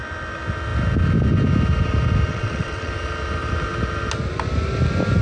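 Mini evaporative air cooler's fan running: a low rush of air that swells about a second in, over a faint steady motor whine. Two clicks about four seconds in, after which the whine rises slightly in pitch.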